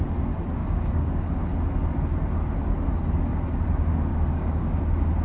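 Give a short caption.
Steady low rumble and running noise of a moving train, heard from inside the carriage.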